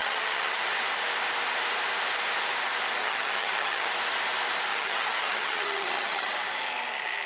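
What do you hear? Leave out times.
Angle grinder for 180 mm discs switched on straight from the mains with no soft-start.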